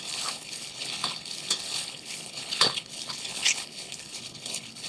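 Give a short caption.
A plastic-gloved hand mixing seasoned steamed young chili peppers in a metal bowl: continuous crinkling of the glove and squishing of the food, with scattered clicks.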